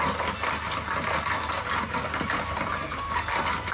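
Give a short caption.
Ice cubes clinking and rattling against the inside of a glass coffee server as it is swirled to chill freshly brewed pour-over coffee, a dense run of small clicks without a break.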